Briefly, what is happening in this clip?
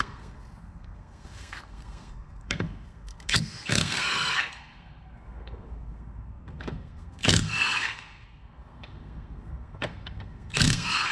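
Power tool run in three short whirring bursts, working the wheel bolts on a Fiat 500's front wheel, with clicks and clatter of tools being handled before them.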